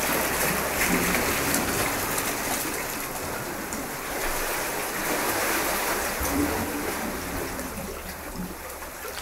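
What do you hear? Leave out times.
Surf washing onto a sandy beach: a steady rush of water that swells and eases gently, with a low rumble underneath.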